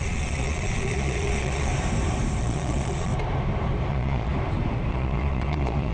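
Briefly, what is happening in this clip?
A road bicycle riding along, its tyre noise mixed with steady wind rushing over the handlebar-mounted camera's microphone. The highest part of the hiss drops out and comes back abruptly several times.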